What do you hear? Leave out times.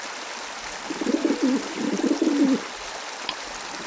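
Feral rock pigeons cooing.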